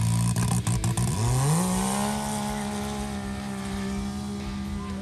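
Side-by-side UTV engines launching from a standing start: the pitch climbs sharply about one and a half seconds in, then holds steady at high revs as the machines accelerate away.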